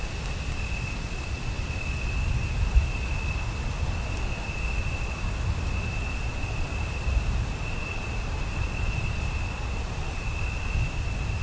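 Crickets singing a steady high-pitched trill over a low rumble of distant thunder, which swells near the end.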